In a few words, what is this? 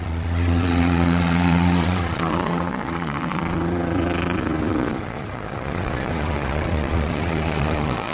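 truck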